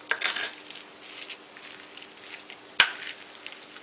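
Pestle working a moist mix of grated coconut, spice paste and beef in a stone mortar (cobek), stirring it until evenly blended: soft scraping and squishing, with one sharp knock of pestle on mortar about three seconds in.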